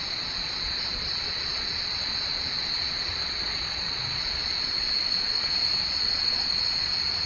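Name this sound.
insects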